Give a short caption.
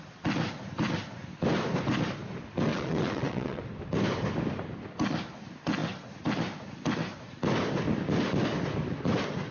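A 16-shot, 30 mm consumer fireworks cake (battery) firing white strobe and pink star shots.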